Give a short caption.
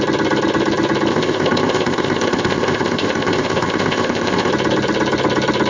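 Antique Georges Carette hot air engine running, its piston, valve gear and flywheel making a rapid, even mechanical beat.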